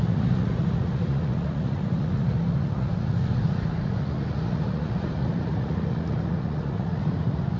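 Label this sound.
passenger train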